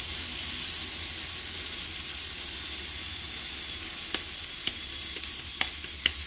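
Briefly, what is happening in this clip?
A gordita and a nopal paddle sizzling steadily in a frying pan.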